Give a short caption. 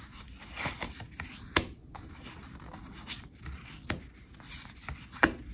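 Tarot cards being taken one by one off the top of a deck on a wooden table: soft sliding and rustling of thick card stock.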